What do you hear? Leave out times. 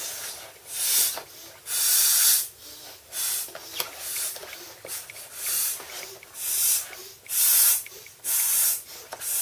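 An inflatable swim ring being blown up by mouth.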